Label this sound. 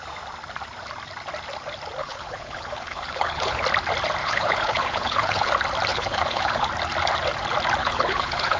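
water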